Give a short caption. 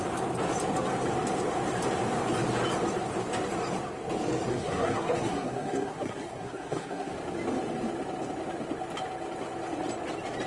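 Small diesel locomotive's engine running steadily while it travels along narrow-gauge track, with occasional sharp clicks of wheels over rail joints.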